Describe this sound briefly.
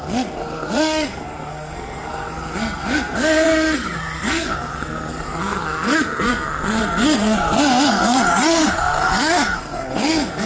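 Radio-controlled monster truck's motor revving up and down over and over.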